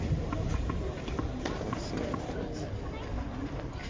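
Light, sharp taps of a tennis ball being handled and bounced between points, the loudest about one and a half seconds in, over a low wind rumble and faint voices.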